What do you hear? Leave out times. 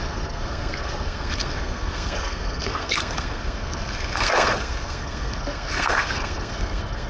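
Small river waves washing onto a sandy bank, with a few louder splashes as wavelets break.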